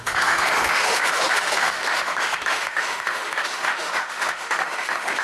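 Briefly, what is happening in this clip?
A group of karate students and instructors applauding. A couple of lone claps come first.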